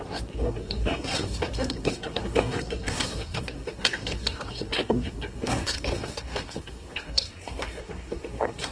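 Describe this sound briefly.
Close-miked eating sounds: chewing of rice and curry eaten by hand.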